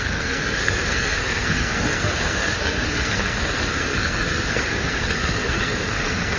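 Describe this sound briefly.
Steady outdoor ambience: an even hiss with a constant high-pitched drone over a low rumble, unchanging throughout.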